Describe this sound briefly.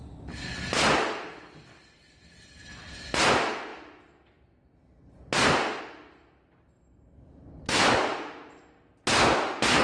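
Steady series of gunshots with bullets hitting steel targets.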